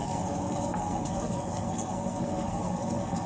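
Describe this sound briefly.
Chopped onion frying in hot oil in a nonstick pan, a steady sizzle with scattered small crackles.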